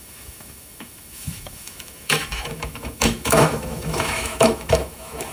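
Plastic Lego Technic parts clicking and clacking as a hand handles a small tracked model with a scraper blade and pushes it over a tabletop. Almost quiet at first, then a run of clicks and knocks from about two seconds in, the loudest clack a little past the middle.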